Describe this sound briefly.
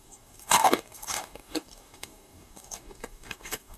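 Pieces of chalk coated in thick white cream being bitten and chewed, with sharp crunches at irregular intervals between quieter chewing.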